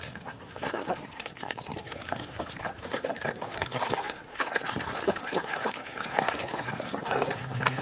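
Water sloshing and splashing in a basin as a hand scrubs a plastic toy under frothy, muddy water, with irregular small splashes and dribbles.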